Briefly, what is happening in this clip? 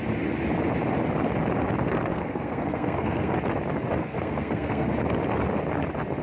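Jet boat engine running with a steady hum, under wind buffeting the microphone and rushing water.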